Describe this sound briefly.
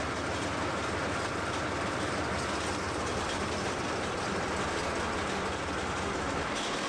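Type 69 tank's 38.8-litre V12 diesel engine running steadily at idle, still cold and not up to temperature.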